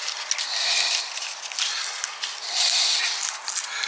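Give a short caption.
Paper drilling template rustling and scraping against masking tape on a motorhome door frame as it is handled and pressed into place.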